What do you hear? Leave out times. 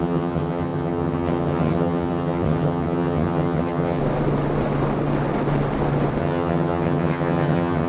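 Wind buffeting a camera microphone on the roof of a moving car, with road noise under it and a steady low hum.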